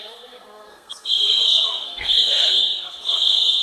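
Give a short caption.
Fire alarm beeping in a three-beep pattern.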